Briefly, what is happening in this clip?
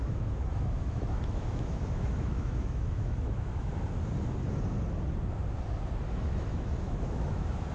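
Wind buffeting the microphone during paraglider flight, a steady loud rumble.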